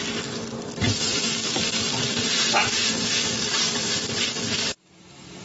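Bamboo-shoot and chive pancake sizzling as it fries in oil in a pan, with a few sharp clicks. The sizzle grows louder about a second in and cuts off abruptly near the end.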